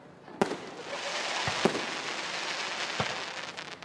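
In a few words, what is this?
fireworks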